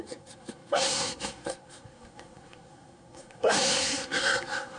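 A woman crying: two sobs, about a second in and again near four seconds, each a short rising cry that trails off into a breathy, sniffling exhale.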